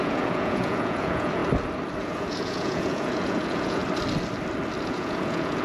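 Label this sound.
wind noise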